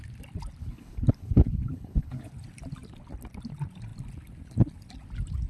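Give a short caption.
Shallow water lapping and sloshing among rocks at the water's edge, with irregular low knocks and splashes.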